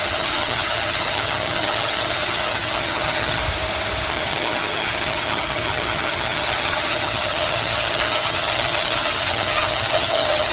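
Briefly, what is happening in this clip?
Paddle-wheel pond aerator running, its wheel churning the water into a spray with a steady splashing hiss and a steady motor hum.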